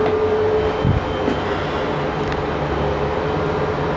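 Steady hum of elevator machine-room equipment, with one constant mid-pitched tone over a low drone. A dull thump comes about a second in, and a few light clicks follow.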